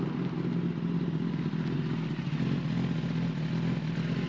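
Kawasaki Ninja ZX-10R's inline-four engine running steadily at low revs as the motorcycle rolls slowly up and comes to a stop.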